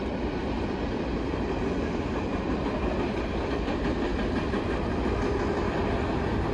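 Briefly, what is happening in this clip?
Freight train's covered hopper cars rolling past: a steady rumble of steel wheels on the rails, with a clickety-clack from the wheels.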